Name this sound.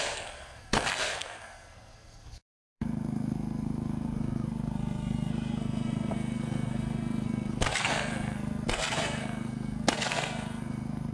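pistol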